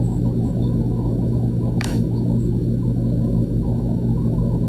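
Steady low background hum with no speech, broken by one short click about two seconds in.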